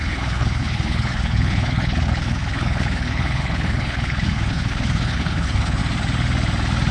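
V-22 Osprey tiltrotor running with its rotors turned up in helicopter mode: a steady, loud rotor and engine noise, heaviest in the low end.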